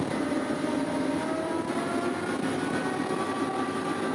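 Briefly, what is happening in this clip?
Liebherr L566 wheel loader's diesel engine running under load, heard from inside the cab, as it pushes snow with a plow blade.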